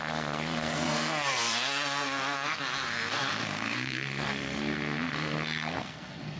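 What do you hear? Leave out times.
Motocross dirt bikes racing on a dirt track, their engines revving up and down through the gears so the pitch rises and falls continually, with a few abrupt jumps in the sound.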